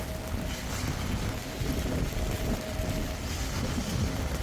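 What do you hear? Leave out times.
Outdoor street ambience in light rain.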